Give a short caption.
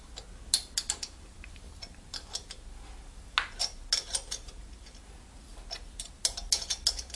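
Hand thread tap being worked into a rocker stud hole in a Moto Morini 500 cylinder head, giving irregular clicks and ticks as it cuts and is backed off every so often to break the chips.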